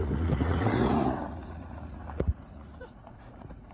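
A 1972 Chevrolet C10 pickup's engine revs up as the truck pulls away across a dirt lot. Its pitch rises over the first second and a half, then the sound fades as the truck drives off. A single sharp click comes about two and a half seconds in.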